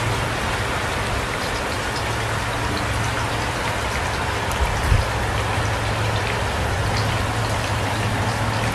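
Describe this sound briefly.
Steady rain falling, an even hiss of drops.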